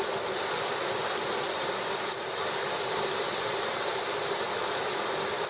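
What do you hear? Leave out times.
Small forest waterfall pouring over rock ledges into a pool: a steady, unbroken rush and splash of falling water.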